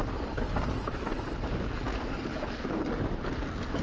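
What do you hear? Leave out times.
Wind buffeting the microphone over the steady rough rumble and rattle of a mountain bike riding fast down a trail.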